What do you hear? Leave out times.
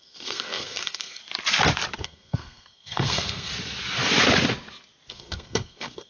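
Rummaging through plastic storage totes: hard plastic lids knocking and sliding, with rustling of packed items, in irregular bursts with short pauses.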